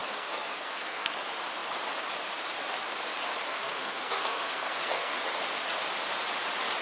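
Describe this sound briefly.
Steady rain: an even hiss, with scattered sharp ticks of single drops landing close by.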